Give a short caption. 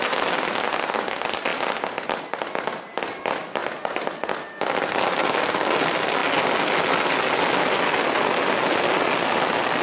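Firecrackers going off on the ground in a loud, continuous rapid crackle.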